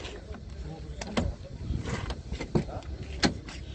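The side window glass of a 1992 Opel hatchback being moved in its door, with a few sharp clicks and knocks over a low steady rumble.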